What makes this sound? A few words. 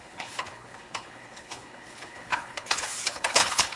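spiralizer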